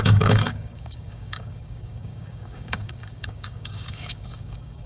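Scissors snipping a piece of 3D foam mounting tape to trim it narrower, a short run of cuts about half a second in. After that come faint scattered clicks and rustles of cardstock and tape being handled.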